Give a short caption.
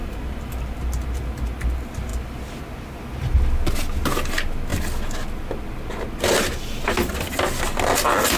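Plastic wrapping crinkling and tearing as trading cards are unwrapped and handled, with scattered clicks and a few dull thumps on the table.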